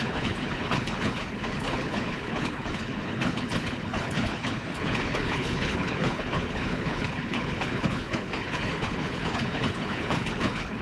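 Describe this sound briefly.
A train rolling steadily along the rails: an even, continuous running noise of wheels on track with no horn or stops.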